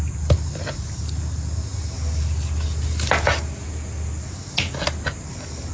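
Chef's knife cutting through raw chicken wing joints and knocking on a bamboo cutting board: a few sharp knocks, the loudest a quick pair about three seconds in, over a steady low rumble.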